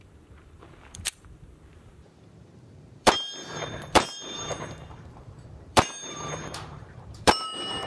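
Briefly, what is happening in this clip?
Canik TP9SC Elite 9mm pistol firing reloads primed with small rifle primers.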